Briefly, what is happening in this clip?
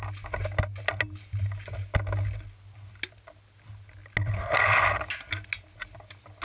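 Handling noise from a camera mounted on a paintball marker.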